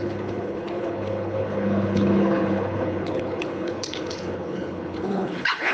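Shiba Inu puppies yapping and yipping in play near the end, in a quick run of short, high barks. Before that there is a steady low hum with scattered light clicks.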